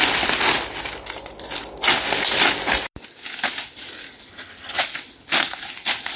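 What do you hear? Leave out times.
Irregular crinkling and crackling, with many sharp snaps scattered through.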